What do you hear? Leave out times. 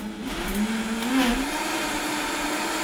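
Countertop blender running on a liquid cacao drink.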